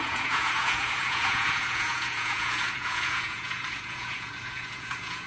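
Xiaomi Mi Robot Vacuum-Mop 2 Pro running its motors as it drives back to its charging dock, a steady whir that fades down about halfway through as it slows near the dock.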